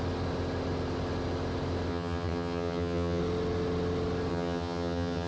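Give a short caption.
OMF Symphony light airplane's blueprinted and balanced Lycoming O-320 four-cylinder engine and propeller droning steadily in level cruise at about 2610 rpm, heard inside the cockpit.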